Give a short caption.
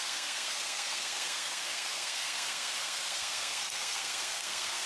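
Heavy thunderstorm downpour: a steady, dense hiss of torrential rain that holds unchanged throughout.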